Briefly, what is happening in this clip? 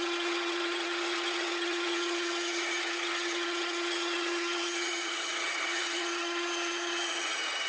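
Electric mitre saw starting up with a rising whine, running steadily as it cuts through a wooden framing beam.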